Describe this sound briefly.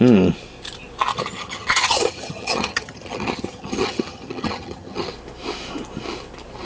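A person biting and chewing wavy Pringles crisps close to the microphone, a continuous run of crunching and crackling.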